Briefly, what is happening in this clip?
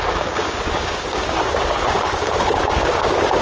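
Ford F-150 pickup's tyres crunching slowly over a dirt and gravel road, a dense run of small crackles and pops over the low rumble of the truck.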